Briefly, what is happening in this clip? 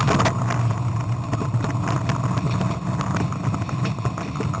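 Rover 3.5-litre V8 of a Bowler Tomcat Land Rover running hard, heard loud from inside the cabin and overloading the camera's microphone.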